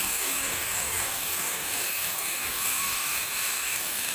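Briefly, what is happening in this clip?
Handheld electric angle grinder with an abrasive cut-off disc cutting through a steel T-iron roof girder, the disc grinding steadily into the metal without a pause.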